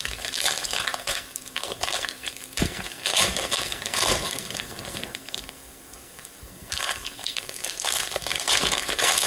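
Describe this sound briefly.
Foil wrappers of Panini Prizm Baseball card packs crinkling and tearing as they are handled and ripped open by hand, in repeated bursts of crackling with quieter gaps between.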